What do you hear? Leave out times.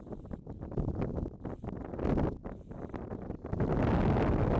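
Wind buffeting the camera microphone in loud gusts.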